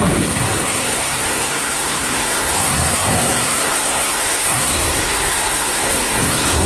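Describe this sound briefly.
Steady machinery noise of a factory workshop.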